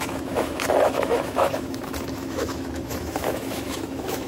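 Rustling and small clicks of a zip pouch in a clear vinyl case being handled, mostly in the first two seconds and loudest about a second in, then only a faint steady hum.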